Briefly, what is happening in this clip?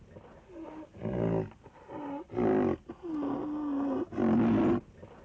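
Hippopotamuses making a run of deep grunting, honking calls.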